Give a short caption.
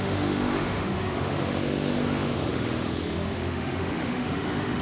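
A pack of quarter midget race cars with Briggs & Stratton Animal single-cylinder four-stroke engines racing, several engine notes overlapping in one steady buzz whose pitch drifts slightly as the cars lap.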